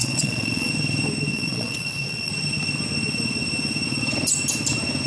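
Steady high-pitched drone of insects, several thin unchanging tones, over a low steady hum. Two quick runs of three short sharp clicks break in, one at the start and one about four and a half seconds in.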